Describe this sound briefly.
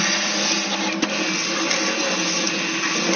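An electric motor hums steadily.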